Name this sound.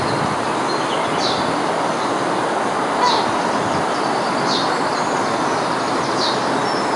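crow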